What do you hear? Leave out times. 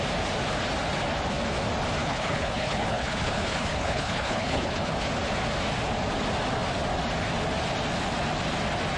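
Boeing EA-18G Growler's twin General Electric F414 turbofan jet engines at full takeoff power: a loud, steady jet roar through the takeoff roll and climb-out.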